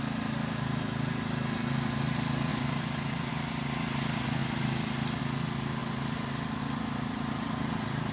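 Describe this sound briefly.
Cub Cadet CC30H rear-engine riding mower running steadily as it drives over the lawn picking up leaves into its rear bagger.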